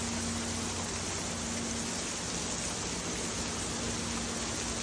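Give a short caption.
Heavy rain pouring steadily onto a wet cobblestone street: a dense, even hiss.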